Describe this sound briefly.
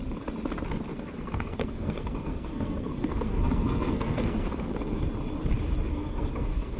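Mountain bike descending a rough trail: tyres rolling and rattling over the ground, with the bike clattering in many small knocks and a low rumble of wind on a chest-mounted microphone.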